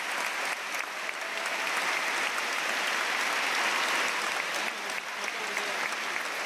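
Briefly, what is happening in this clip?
Packed tennis stadium crowd giving a standing ovation after match point: dense, steady clapping from thousands of hands, a continuous wash of applause.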